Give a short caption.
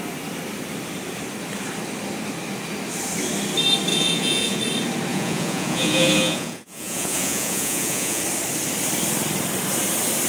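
Steady traffic and street noise, with scattered sharp clicks and knocks and a few short high beeps.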